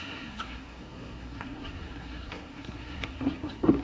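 Someone quietly chewing shine muscat grapes, with scattered faint clicks and two short, light knocks near the end as a grape is lifted out of a glass mug.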